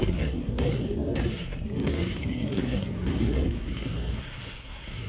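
Wind buffeting the microphone of a camera worn by a skier on a downhill run: a loud, low rumbling rush, with skis scraping over cut-up snow. It eases off briefly near the end.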